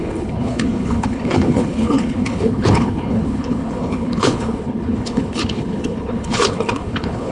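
Scattered clicks and knocks from the rear seatbelt and fold-down centre armrest of a Mercedes C280 being handled, over a faint steady low hum. The loudest knocks come about three, four and a half and nearly seven seconds in.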